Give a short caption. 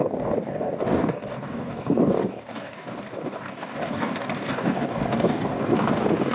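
Volkswagen Amarok V6 rally pickup at speed on a loose gravel stage: tyres crunching and spraying stones.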